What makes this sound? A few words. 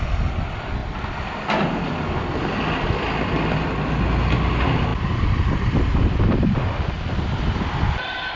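tractor mower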